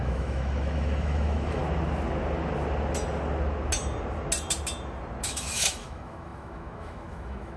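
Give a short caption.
Steel longswords clashing in a sparring exchange.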